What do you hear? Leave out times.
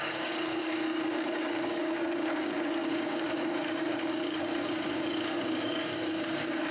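Wood lathe running while a hand-held turning tool cuts a spinning walnut block into a finial: a steady scraping hiss of the tool on the wood over the lathe's hum, its tone shifting abruptly several times.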